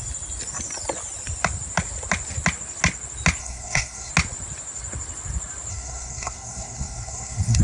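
Eight sharp knocks in quick even succession, about three a second and growing louder, over a steady high insect buzz.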